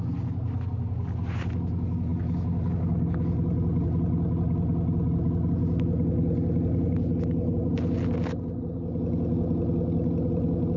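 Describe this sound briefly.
1999 Chevrolet Camaro Z28's 5.7 L LS1 V8 idling steadily on a cold-start warm-up through an SLP Loudmouth 1 exhaust.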